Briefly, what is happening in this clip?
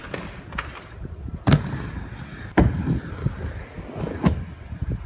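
Rollerblade TRS aggressive inline skates rolling across a concrete skatepark bowl, a low rumble of the wheels broken by several sharp knocks and slaps as the skates hit the coping and the bowl surface.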